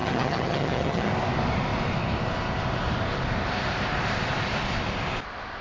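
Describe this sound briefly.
John Deere 7R.330 tractor's six-cylinder diesel working under load, with a Krone HDP II big square baler running behind it as it picks up and bales straw: a continuous mechanical drone.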